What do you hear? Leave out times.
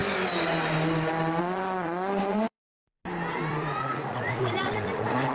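Rally car engines at high revs.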